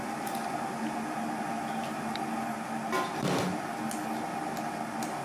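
A steady hum runs throughout. Just before three and a half seconds in, a monkey's hand reaching into an aluminium rice-cooker pot makes one sharp knock with a short metallic ring, and a few faint light clicks come from its handling of the rice.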